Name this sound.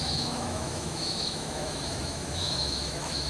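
cricket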